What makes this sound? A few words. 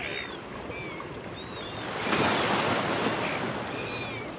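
ocean waves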